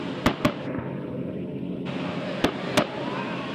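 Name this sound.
firecracker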